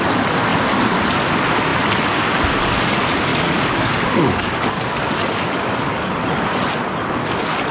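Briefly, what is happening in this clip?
Rushing whitewater of small river rapids, heard close up as a steady loud wash.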